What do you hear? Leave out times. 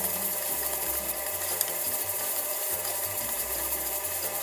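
Diced chicken pan-frying in oil in a nonstick frying pan: a steady sizzle, with a few light clicks of a spatula as the pieces are stirred.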